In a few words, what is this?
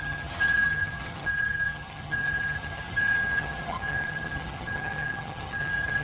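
backup alarm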